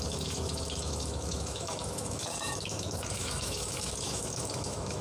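Eggplant halves sizzling steadily in hot oil in a pan, with a few light clicks of a metal spatula against the pan as the fried pieces are lifted out.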